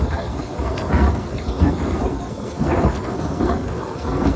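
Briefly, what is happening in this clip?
Beko WDR7543121S washer-dryer drum tumbling a load of clothes in soapy wash water: low sloshing and rumbling that swells and falls irregularly, with one sharper thump late on.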